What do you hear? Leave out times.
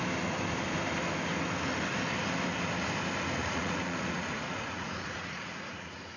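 Bimo 102 rice combine harvester running steadily under load as it cuts and threshes standing rice, a dense mechanical din of engine and machinery.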